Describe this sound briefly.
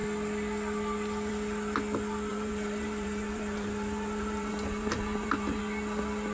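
Steady electrical hum in a school bus cab with the power on, the engine not yet running, broken by the clicks of dashboard rocker switches being pressed.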